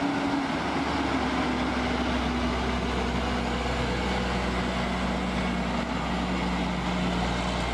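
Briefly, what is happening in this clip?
Wind buffeting the microphone over a low rumble.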